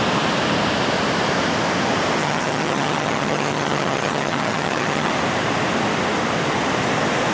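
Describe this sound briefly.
Fast-flowing mountain stream rushing over rocks in white water: a steady, unbroken sound of running water.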